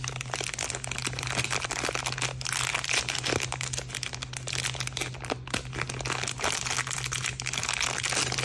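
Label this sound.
packaging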